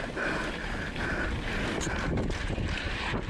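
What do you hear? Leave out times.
Downhill mountain bike (Polygon Xquareone DH9) riding fast down a dirt forest trail, heard from a camera on the bike or rider: wind rushing over the microphone, with the tyres on dirt and a constant clatter and knocking of the bike over bumps.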